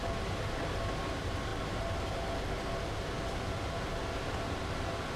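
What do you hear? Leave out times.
Gatwick airport people mover, a driverless rubber-tyred shuttle train, heard from inside the car while running along its guideway: a constant rumble with a steady multi-tone whine from the vehicle.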